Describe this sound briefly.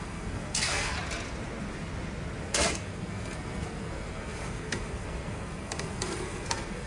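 Metal clanks and knocks from a charcoal-fired grill oven being worked, its door and racks handled as meat is loaded.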